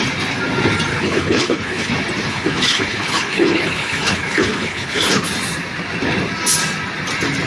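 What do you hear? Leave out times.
Passenger train running on the rails, heard from an open carriage doorway: a steady rumble of wheels with frequent irregular clicks and clacks as the wheels pass over rail joints.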